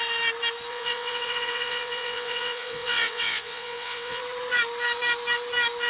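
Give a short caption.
Mini electric rotary tool whining steadily as its bit engraves a stone slab.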